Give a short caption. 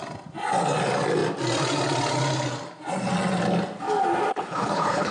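Male lion roaring.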